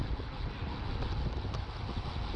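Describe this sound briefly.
Wind buffeting the microphone of a camera on a road bike riding at speed in a group, a constant low rumble with gusts, with brief snatches of riders' voices.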